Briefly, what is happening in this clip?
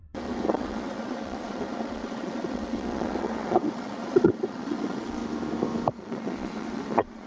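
Tour boat's motor running steadily, a constant hum with a few short knocks scattered through it.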